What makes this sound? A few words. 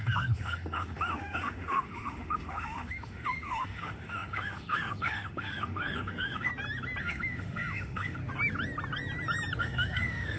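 puppy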